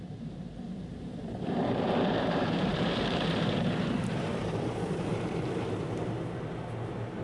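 Water jets of a Mark VII SoftWash XT automatic car wash spraying onto the car, heard from inside the cabin: a rushing hiss that starts about one and a half seconds in and slowly eases off, over a low steady hum.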